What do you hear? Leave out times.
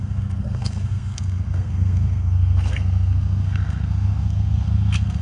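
A small fish being reeled in on an ultralight spinning reel, splashing at the surface, with scattered light clicks, over a steady low rumble.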